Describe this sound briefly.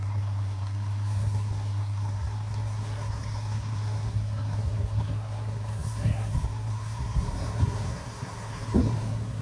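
Dump truck's diesel engine idling steadily with its tipper body raised while the load of soil slides out.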